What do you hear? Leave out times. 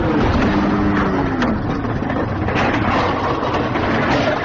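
Loud, steady rushing noise on the camera microphone as the camera is moved around.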